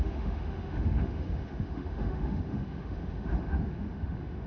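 Modern low-floor articulated tram rolling away over the street track, its running rumble slowly fading as it draws off.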